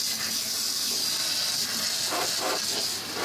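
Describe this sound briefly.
Steady hiss of a water jet from an arcade water-gun game spraying against the target board.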